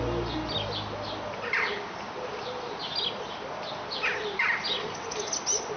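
Birds chirping faintly: a few short, scattered calls, then a high, quick trill near the end.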